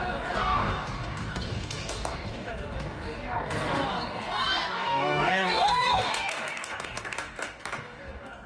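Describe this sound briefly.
Basketball game sound on a hardwood gym court: the ball bouncing, with players and spectators calling out across the gym.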